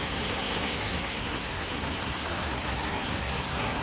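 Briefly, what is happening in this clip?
Steady noise of traffic on a rain-wet road, with tyres hissing and rain falling.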